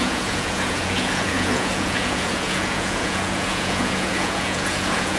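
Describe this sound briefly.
Aquarium air stones bubbling steadily, a constant watery hiss with a few faint ticks, over a steady low hum.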